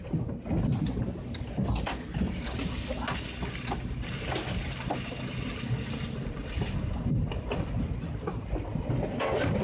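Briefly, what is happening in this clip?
4x4 truck driving slowly over a rutted dirt track, heard from inside the cab: a steady low engine and tyre rumble with knocks and rattles as the body bounces over ruts.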